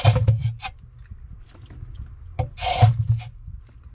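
Cucumbers being laid into a plastic pickling drum, scraping and rustling against the green tomatoes and carrots already in it. Two bursts, about two and a half seconds apart.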